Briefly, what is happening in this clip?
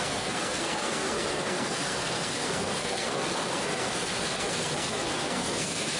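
Scrap-metal shredder line running, with scrap fed in on the infeed conveyor: a steady, dense noise with no distinct strokes.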